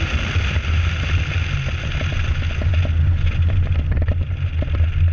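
Open-top sports car's engine running with a steady low drone and wind rushing over the outside microphone. About halfway through the wind noise fades as the car slows at the end of its autocross run, leaving the engine drone and scattered small clicks and ticks.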